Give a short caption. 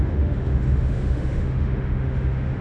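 A motor running steadily, a low even hum with a light rumble and no changes in pitch.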